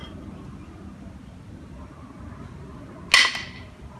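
A single sharp knock, late on, of a knapping billet striking the edge of a flat stone biface preform, with a brief ringing tail. The blow fails to detach a flake.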